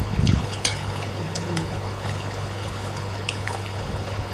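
A metal fork and spoon working in a ceramic noodle bowl, giving a few soft knocks at the start and then only sparse faint clinks, over a steady low hum.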